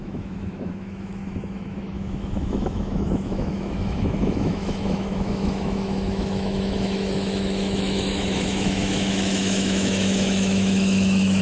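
The engine of a long wooden river speedboat running flat out, a steady hum growing louder as the boat approaches and loudest near the end as it passes close. Under it runs the rushing hiss of its wake and spray.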